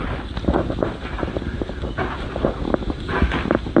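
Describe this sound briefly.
Footsteps climbing bare wooden stairs, with plaster debris crunching underfoot: a string of irregular knocks and crackles.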